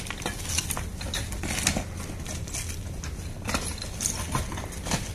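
Dry brushwood and loose stones crackling and clattering in irregular sharp snaps as sticks are gathered and handled on stony ground.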